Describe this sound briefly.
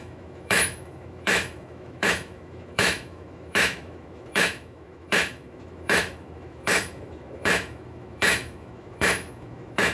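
Blacksmith's hand hammer striking red-hot high-carbon steel on an anvil, drawing out a square taper for a punch.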